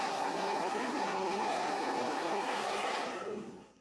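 Handheld hair dryer blowing steadily, then switched off near the end and winding down to a stop.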